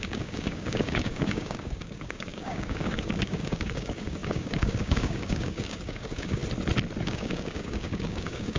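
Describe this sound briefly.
Mountain bike riding down a rough forest singletrack: continuous tyre noise over dirt, stones and dry leaves, with frequent rattles and knocks from the bike.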